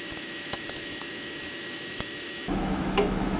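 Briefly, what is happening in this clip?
A few light clicks and taps of a metal exhaust tube being handled and fitted against an aircraft engine's exhaust port.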